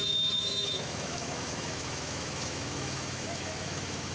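Floodwater flowing fast along a street: a steady rushing noise. A brief high steady tone, about a second long, sounds just after the start.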